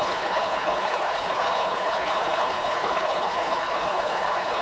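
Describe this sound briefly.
Steady whirring of a disco lighting effects projector's cooling fan and motor, with a constant whine over it.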